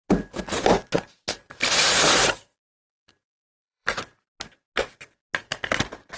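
A folding knife slitting the seal sticker on a cardboard phone box: a few sharp clicks and a short scrape. After a pause come light taps and knocks as the box is handled and its lid lifted off.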